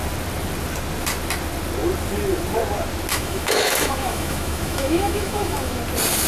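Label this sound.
toy motor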